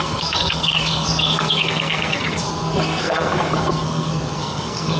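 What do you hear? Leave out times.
Several birds singing and calling over a steady outdoor hiss, with quick chirping trills scattered throughout.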